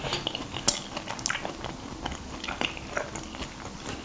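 A person chewing a mouthful of soft boiled potato and herring, picked up close by a clip-on microphone on the chest: faint wet mouth sounds with a few small clicks.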